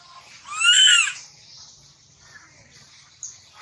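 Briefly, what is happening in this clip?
Baby macaque crying.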